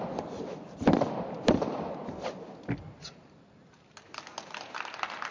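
Wushu staff routine: a series of loud, sharp cracks and thuds that echo round a large hall, followed about four seconds in by a quicker run of lighter clicks.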